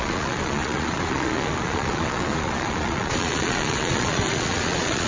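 Steady rushing of water cascading over the rocks of YS Falls, a seven-tiered waterfall.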